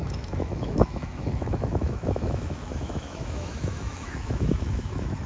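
Wind rumbling on the microphone of a camera moving with a group of cyclists, with many small irregular knocks and rattles from riding over the road surface.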